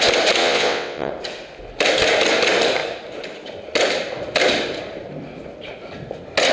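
KWA Glock 18c gas blowback airsoft pistol firing single semi-auto shots, about five sharp cracks a second or two apart, each ringing on briefly in the hall.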